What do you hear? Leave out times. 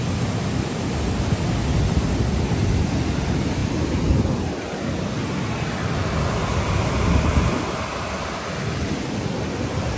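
A waterfall and its rapids rushing in heavy flow.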